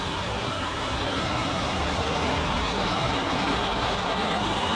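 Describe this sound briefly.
Truck horns sounding over the steady running of truck engines.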